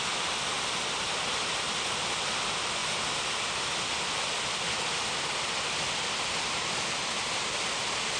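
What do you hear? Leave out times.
Waterfall pouring over a wide rock ledge into a rushing river: a steady, even roar of falling water.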